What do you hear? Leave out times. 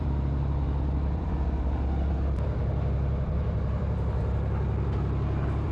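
A fishing trawler's engine running steadily with a deep, even drone.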